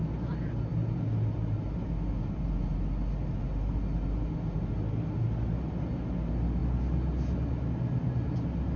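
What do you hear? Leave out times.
Semi-truck diesel engine heard from inside the cab while driving, a loud low rumble whose pitch shifts now and then.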